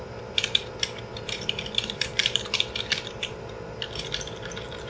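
Typing on a computer keyboard: irregular, quick keystroke clicks over a steady low hum.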